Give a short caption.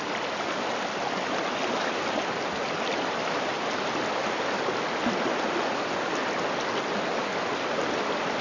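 Shallow river running over boulders and stones.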